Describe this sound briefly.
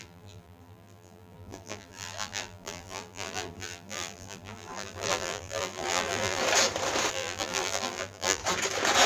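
Latex modelling balloons being rubbed and twisted by hand: irregular scratchy rubbing and squeaking of the latex.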